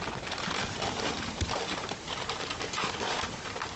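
Zuchon puppies scuffling on newspaper: faint, scattered rustling and scratching of paws and paper as they play-fight.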